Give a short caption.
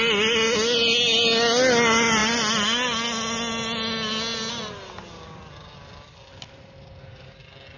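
Two-stroke gas engine of a 1/5-scale Rovan Losi 5ive-T-style RC truck running at high revs.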